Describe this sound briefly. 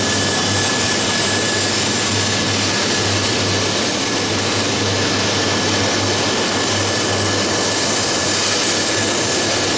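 E3-series Shinkansen train set pulling out of the platform and sliding past close by: a steady rush and rumble of the moving cars.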